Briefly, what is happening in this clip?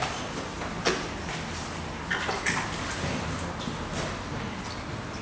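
A sponge paint roller being washed in a steel saucepan of water: water sloshing and dripping, with a few sharp clicks of a kitchen utensil against the roller and pan.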